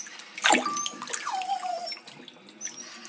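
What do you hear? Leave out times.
Water splashing and sloshing in a reptile tank as a red-eared slider and a young American alligator move through it.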